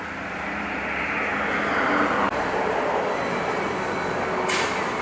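A road vehicle passing, its engine and tyre noise swelling to a peak about two seconds in and then easing, with a short sharp hiss near the end.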